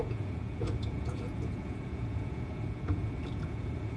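A few light clicks and knocks as a pot of broth is handled, with faint sloshing of the broth, over a steady low hum.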